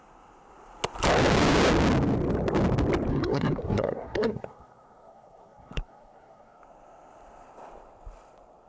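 Ocean surf washing over the camera, water churning loudly against the microphone for about three seconds, then one sharp knock about five and a half seconds in, over a steady hiss of wind and waves.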